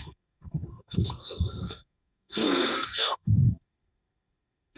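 A person breathing heavily close to a phone microphone, about three loud hissy breaths with a low thump after the last.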